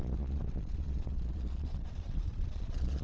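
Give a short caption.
Vehicle moving along a road at speed, heard as a loud, steady low rumble with wind buffeting the microphone.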